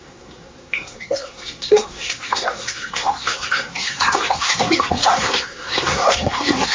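Shiba Inu paddling its legs in bathtub water, irregular splashing and sloshing that starts about half a second in and grows busier.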